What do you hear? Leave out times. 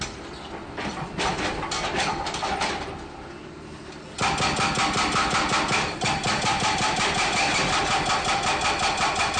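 Excavator-mounted hydraulic breaker hammering a concrete road in rapid, even blows.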